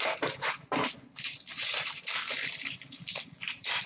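Wrapper of a 17-18 Upper Deck SP Game Used hockey card pack crinkling and crackling in the hands as it is torn open, a string of irregular crisp rustles.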